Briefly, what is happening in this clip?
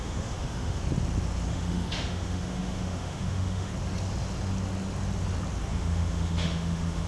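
Steady outdoor city background noise: a low hum and hiss.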